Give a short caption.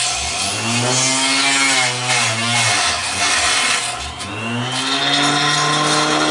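Harbor Freight 4-inch Mighty-Mite mini table saw cutting a scrap FR4 fiberglass circuit board: a harsh grinding rasp over the motor's whine. The whine's pitch sags and recovers again and again as the blade bogs down in the board, which is too tough for it.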